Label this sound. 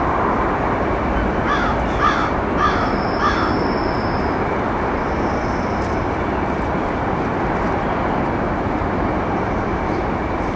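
crow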